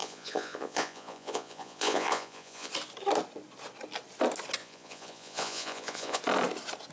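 Cardboard-and-clear-plastic toy car box being opened and handled: irregular scrapes, taps and crinkles of the packaging as the cardboard tray is slid out, with a few louder knocks.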